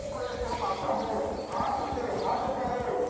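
Low voices talking, mixed with a run of light clopping knocks.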